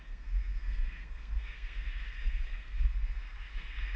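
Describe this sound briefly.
Wind buffeting a GoPro's microphone at skiing speed, a steady low rumble.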